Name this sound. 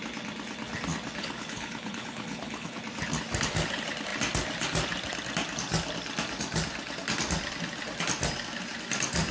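model engine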